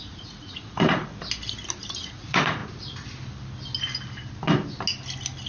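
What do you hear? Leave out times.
A glass conical flask clinking as it is swirled under a burette during a dropwise titration.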